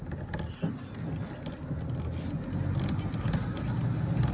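Bus engine and road rumble heard from inside the passenger cabin while driving, with scattered rattles and a sharp knock about half a second in; the rumble gets louder about two and a half seconds in.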